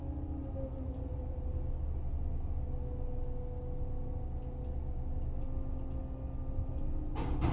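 Liebherr LHM550 mobile harbour crane's machinery running steadily, heard inside the operator's cab as a low drone with a steady hum. A short clatter comes near the end.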